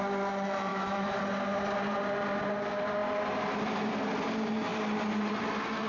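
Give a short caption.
Racing sports prototype's engine running hard at high revs.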